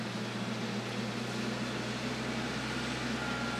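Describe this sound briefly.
TYM tractor's diesel engine running steadily at a constant speed.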